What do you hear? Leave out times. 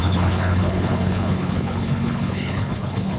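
A motor vehicle engine running steadily.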